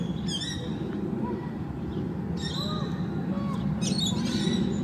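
Birds chirping in short groups of quick high calls, a few times, over a steady low background rumble.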